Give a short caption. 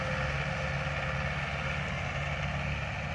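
Tractor diesel engine pulling a disc harrow under steady load, fading slowly as the tractor draws away.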